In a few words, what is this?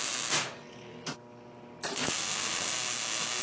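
welder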